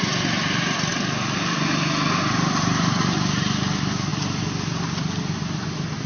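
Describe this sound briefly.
Steady low drone of motor vehicle engines, slowly rising and falling in pitch.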